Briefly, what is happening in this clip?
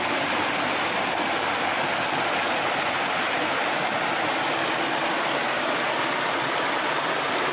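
Shallow rocky river running over stones and small rapids: a steady rush of water.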